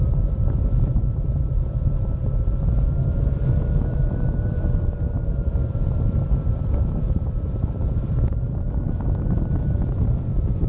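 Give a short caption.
Onewheel electric skateboard riding fast over grass: heavy wind rumble on the board-mounted microphone and tyre noise, with the hub motor's faint whine drifting up and down in pitch as the speed changes.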